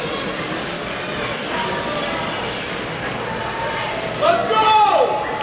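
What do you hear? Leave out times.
Crowd voices echoing in a large indoor track arena.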